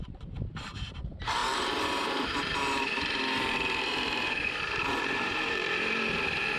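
Cordless drill running steadily as its twist bit bores up through the bottom panel of an electrical control box. A few light clicks come first, and the drilling starts about a second in.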